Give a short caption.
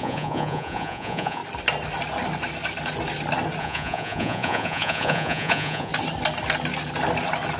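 Small wire whisk beating milk powder and water in a steel bowl. It makes a steady run of fast clicks and scrapes as the wires strike the metal, mixing the powder in until no lumps remain.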